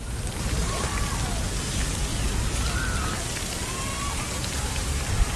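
Outdoor park ambience fading in: wind rumbling on the camera microphone over a steady hiss, with a few faint bird chirps now and then.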